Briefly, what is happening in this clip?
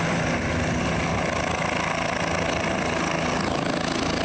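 Helicopter descending to land, its main rotor and engine running loud and steady, with a low beating hum under a broad wash of rotor noise.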